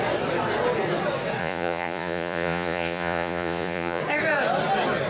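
Audience chatter in a large hall: many people talking at once, with one nearer voice louder for a moment about four seconds in.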